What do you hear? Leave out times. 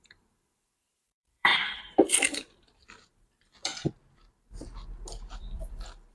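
Close-up eating of panipuri and chatpate: scattered crunching and chewing.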